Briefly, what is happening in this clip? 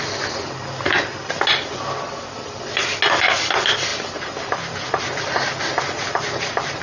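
Wooden rolling pin rolling out paratha dough, giving scattered sharp knocks and clacks in small clusters.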